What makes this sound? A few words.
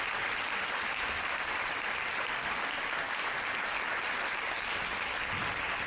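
audience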